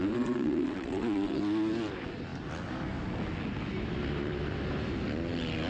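Onboard sound of a KTM 250 SX-F four-stroke motocross engine, its revs rising and falling with the throttle in the first couple of seconds, then running lower as the bike slows for the turns.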